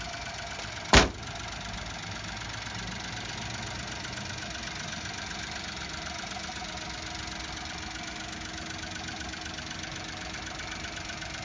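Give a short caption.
Honda Acty truck's small three-cylinder engine idling steadily.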